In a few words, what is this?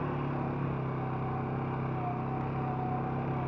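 ATV engine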